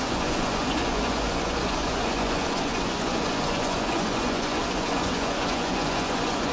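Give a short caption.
Steady rain falling on a wet street.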